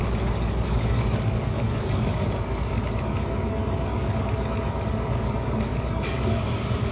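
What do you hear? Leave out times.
Diesel locomotive running under way: a steady engine drone with a dense low rumble and a constant hum, with no break or change in pace.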